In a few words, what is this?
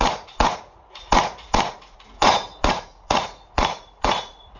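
pistol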